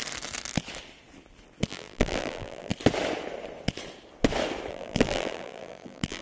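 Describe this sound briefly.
Consumer fireworks cake firing.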